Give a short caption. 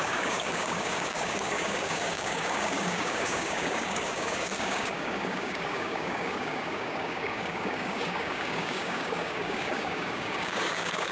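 Shallow stream running over rocks: a steady rush of water whose tone shifts abruptly a few times, with a few sharp crackles from the small wood fire.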